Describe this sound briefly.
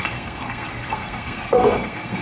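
Cast-iron skillet clanking against the gas range's iron grates as it is shifted on the burner: a few separate metal knocks.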